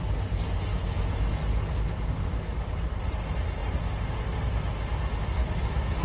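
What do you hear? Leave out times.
Diesel engines of heavy earthmoving machines running steadily.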